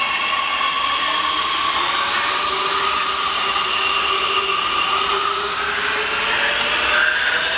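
Oslo Metro (T-bane) electric train pulling out and picking up speed, its traction motors whining in several tones that climb in pitch over the steady rolling noise of the wheels on the rails.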